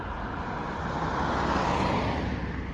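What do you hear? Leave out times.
A road vehicle passing close by.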